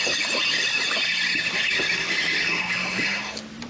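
A baitcasting reel being cranked steadily as a hooked speckled trout is reeled in, a high whir that fades and stops near the end.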